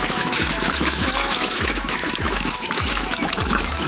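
Water splashing and trickling as a crowd of carp, an orange koi among them, churn the surface while feeding on floating pellets.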